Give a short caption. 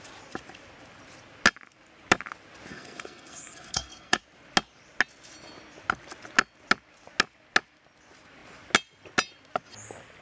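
A cleaver striking garlic cloves on a wooden chopping board.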